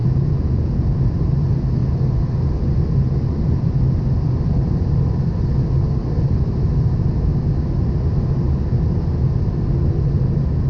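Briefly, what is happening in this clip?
Steady flight-deck noise of a Boeing 777 descending on approach: a constant low rumble with a fainter hiss above it, unchanging throughout.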